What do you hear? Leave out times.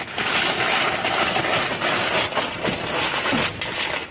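Nylon boat-tent fabric rustling as the front bow flap is opened and rolled up by hand, in irregular bursts.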